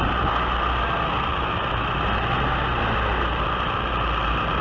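Aircraft engine running steadily in flight with rushing wind, heard from on board: a constant low hum under a loud, even roar of air.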